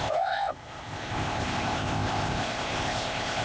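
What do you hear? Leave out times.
Steady rushing roar of a mudflow of floodwater and debris.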